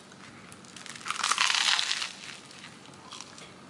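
A crunchy bite into a sourdough sandwich with lettuce: a loud crackling crunch about a second in, lasting about a second.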